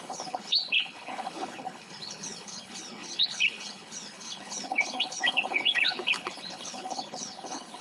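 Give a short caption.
Red-whiskered bulbuls calling.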